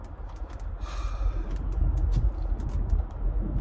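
Car cabin noise while driving: a steady low road and engine rumble, with scattered light ticks and a brief hiss about a second in.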